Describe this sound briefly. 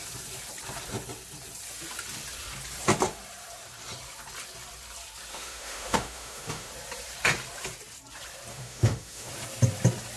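Kitchen tap running into a stainless steel sink as raw beef short ribs are rinsed by hand in a colander, with knocks and clatter of the metal colander and bowls.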